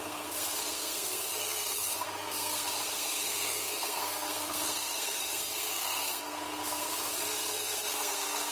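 Burr King 562 belt grinder running, its abrasive belt grinding a flat steel bar with a steady rasping hiss over the motor's hum. The hiss strengthens and eases a few times as the bar is pressed in and shifted.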